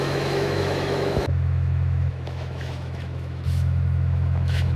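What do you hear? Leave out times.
Gas-heated garri frying machine running: its electric geared motor and stirring paddles give a steady low hum.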